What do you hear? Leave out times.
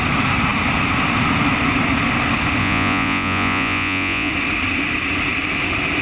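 Steady rush of airflow over a camera mounted on a radio-controlled ASH 25 scale sailplane in gliding flight, an even hiss with no breaks.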